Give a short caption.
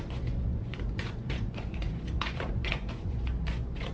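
A deck of playing cards being shuffled and flipped through by hand, with cards laid on a table: a run of irregular sharp card snaps and clicks. A steady low hum runs underneath.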